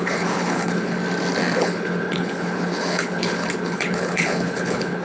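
A few short, sharp clicks and taps scattered over a steady faint hum, the loudest click a little over four seconds in.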